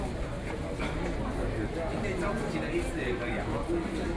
Shífēn St, New Taipei City - soundwalk